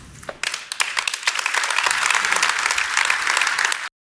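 Audience applauding, starting about half a second in and quickly filling out into steady clapping. The sound cuts out completely for a moment near the end.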